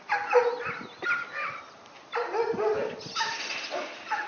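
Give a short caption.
A dog barking repeatedly, in several bouts of short barks.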